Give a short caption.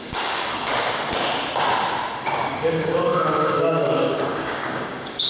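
Table tennis ball bouncing and being struck. There are a few single ringing bounces as the players get ready.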